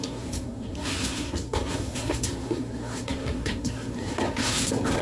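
A large dog being petted and ruffled by hand: fur rubbing, scattered small clicks and shuffling, with a sharp tap about four seconds in, over a steady low hum.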